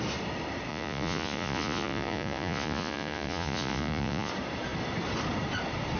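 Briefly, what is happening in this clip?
Freight train of empty container flat wagons passing close by: a steady rumble of wheels on rail, with quick irregular clicks as the wheels cross rail joints, and a thin steady high ring running through it.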